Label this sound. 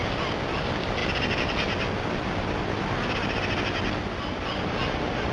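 animal call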